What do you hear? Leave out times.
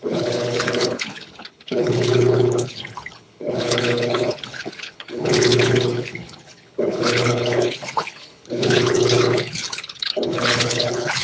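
Electrolux LAC 12 top-loading washing machine agitating clothes in a full tub of water.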